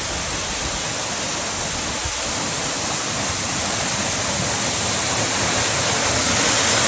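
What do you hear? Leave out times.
Water of a narrow mountain waterfall pouring down a rock face and splashing, a steady rushing noise.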